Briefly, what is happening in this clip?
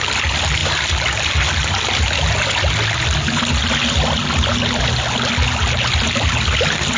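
A dense shoal of pond fish churning and splashing at the surface in a feeding frenzy: a continuous patter of many small splashes that eases off slowly.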